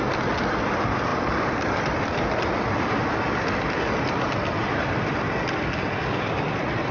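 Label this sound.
model train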